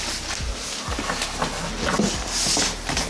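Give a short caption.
Large cardboard box being shifted and handled.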